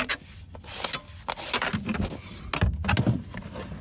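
Handling noise close to the microphone: irregular rustling with scattered clicks and knocks, the loudest about three seconds in.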